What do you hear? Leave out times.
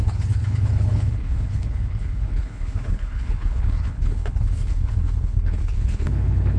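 1975 Chevrolet C65 truck's engine running under way, heard from inside the cab as a steady low drone.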